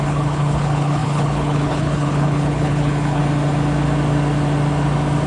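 Walk-in cooler evaporator fans running, a steady even hum with a low tone.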